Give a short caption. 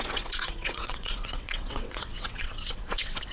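Close-up eating sounds of cooked small lobsters: shells cracking and being pulled apart by hand, with biting and wet chewing of the meat, in many irregular short cracks and clicks.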